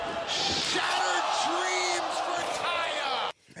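Wrestling match audio: arena crowd noise with a voice over it and the slam of a body hitting the ring. It cuts off suddenly about three and a half seconds in.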